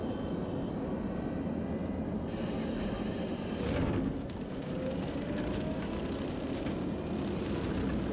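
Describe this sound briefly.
Kubota SVL75-2 compact track loader running steadily with its Skid Pro hydraulic brush-cutter head: a dense, continuous machine drone, with a few brief louder bursts as brush is struck.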